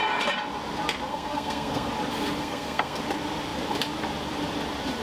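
Ramen shop kitchen at work: scattered sharp clinks and knocks of bowls and utensils over a steady hum and rush from the kitchen equipment, with voices in the background.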